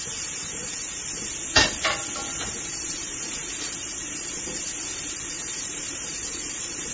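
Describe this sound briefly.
Kitchen clatter: occasional knocks and clinks of pots, lids and utensils over a steady high hiss.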